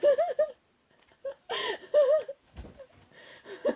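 A woman giggling in three short bouts of laughter.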